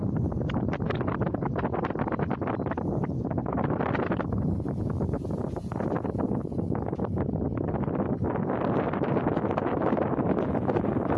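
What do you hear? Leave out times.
Sustained applause from a large audience after a line of a speech, a dense even crackle of many hands clapping.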